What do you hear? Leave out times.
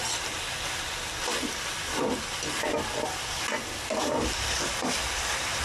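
Meat chunks for adobo sa asin sizzling in a nonstick frying pan over medium heat while a metal spoon stirs them. The spoon's scrapes and taps against the pan come through now and then over the steady hiss.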